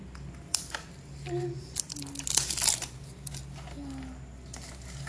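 Crinkling and tearing of the printed foil wrapper on a plastic surprise egg as it is peeled by hand: scattered crackles, with a denser burst of rustling about two to three seconds in.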